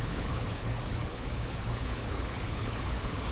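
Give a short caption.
Ship's engine-room machinery running: a loud, steady mechanical din with a strong low drone.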